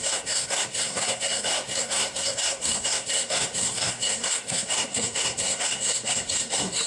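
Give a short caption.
Hacksaw cutting lengthwise down a steel tube held in a vice, in quick, even back-and-forth strokes, a continuous rasping of the blade on the metal.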